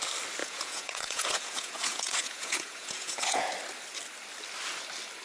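A few sharp clicks and rustles of something being handled, over the steady babble of a shallow stream; the clicks fall in the first half and the water alone goes on after.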